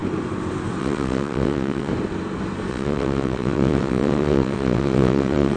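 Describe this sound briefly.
Wind buffeting the microphone of a Drift Ghost-S action camera on a moving Honda Dio scooter: a rough, steady low rumble. The scooter's engine runs faintly underneath.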